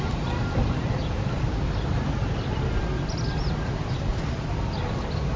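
Steady low rumble of wind on the microphone, with a few faint, short, high-pitched chirps, clustered about three seconds in.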